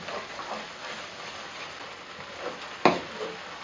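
Thick onion, yogurt and ground-spice paste sizzling in a frying pan as a wooden spoon stirs and scrapes through it. One sharper knock of the spoon on the pan comes about three seconds in.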